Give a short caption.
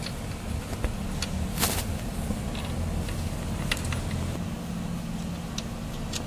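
Light metallic clicks and clinks of a mounting nut and bolt being fitted by hand to a car's starter motor, over a steady low hum.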